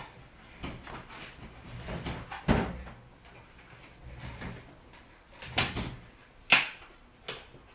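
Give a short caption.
Irregular knocks, clicks and rustles of a trading-card box and its packaging being handled on a shop counter.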